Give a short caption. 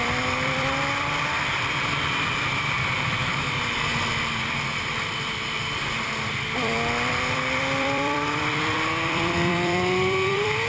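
Yamaha YZF-R6's inline-four engine heard through heavy wind rush.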